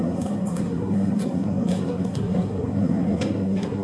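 Someone eating: chewing and small mouth clicks, with a spoon clinking against a glass bowl near the end, over a steady low hum.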